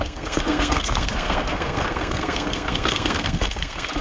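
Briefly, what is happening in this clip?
Mountain bike riding down a dirt trail, heard from a helmet camera: wind buffeting the microphone, tyres on dirt and loose stones, and the bike's chain and frame rattling and clattering over bumps.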